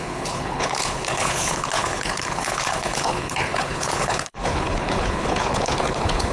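Metal fork clicking and scraping against a ceramic bowl in quick, irregular taps while eggs or batter are stirred. The sound cuts out briefly just past halfway, then the tapping carries on.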